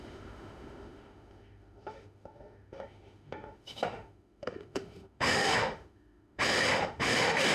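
Electric mini chopper pulsed three times about halfway through, the last pulse the longest, coarsely crushing a dry grated-coconut and spice mix without water. A few light clicks and knocks come first as the bowl and lid are handled.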